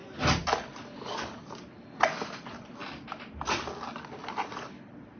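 Handling noise: several sharp clicks and taps as gold jewellery and a hard jewellery box are picked up, moved and set down on a table, spaced irregularly and dying away in the last second or so.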